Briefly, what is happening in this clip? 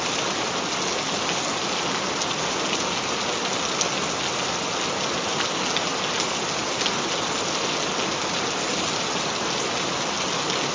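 Heavy rain falling steadily: an even, unbroken hiss with faint scattered ticks of individual drops.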